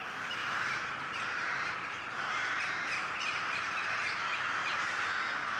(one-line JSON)
{"title": "Parcul Cișmigiu - Attack of the crows", "date": "2016-08-14 19:47:00", "description": "The crows awaken in the Cismigiu Gardens.\nRecorded using a Tascam DR 22WL.", "latitude": "44.44", "longitude": "26.09", "altitude": "85", "timezone": "Europe/Bucharest"}